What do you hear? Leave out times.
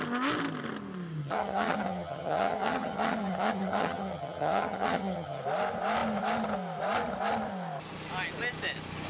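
A supercar engine being revved while stationary, in quick repeated throttle blips, each a fast rise in pitch falling back down.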